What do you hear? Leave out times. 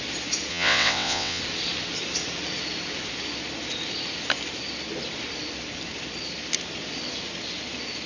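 Open riverside ambience: a steady hiss with small birds chirping over and over in short high notes. A few sharp clicks and knocks from handling the fishing tackle.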